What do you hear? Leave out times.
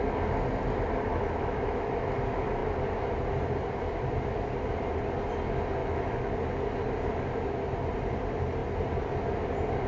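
Driverless metro train running through a tunnel, heard from inside the front car.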